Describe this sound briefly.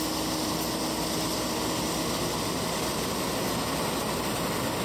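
Heavy diesel road-surfacing machinery running steadily: a bitumen sprayer tanker and a self-propelled chip spreader fed by a tipper lorry, laying a surface dressing of bitumen and stone chippings.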